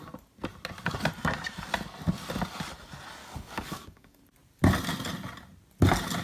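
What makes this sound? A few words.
toy spinning drum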